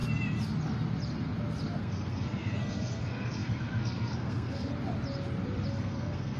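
Small birds chirping repeatedly in short high falling calls over a steady low background rumble. One sharp tap near the end.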